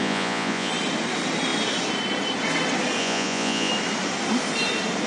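Steady background noise, an even rumble and hiss, with a few faint high-pitched squeals coming and going over it.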